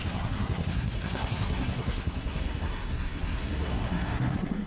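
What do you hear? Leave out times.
Helicopter flying low past, its rotor blades making a loud, rapid, steady chop.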